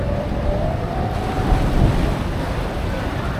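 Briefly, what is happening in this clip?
Ride boat moving across shallow water: steady water churning and splashing around the hull, with wind buffeting the microphone.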